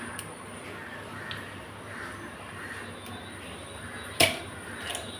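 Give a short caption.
Raw crab shells and legs cracking and snapping as they are broken apart by hand: scattered sharp cracks.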